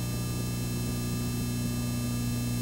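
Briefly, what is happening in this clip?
Steady electrical hum with a stack of overtones over faint hiss, unchanging throughout, with no other sound.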